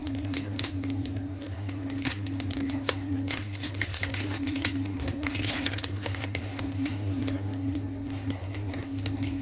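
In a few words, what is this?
packet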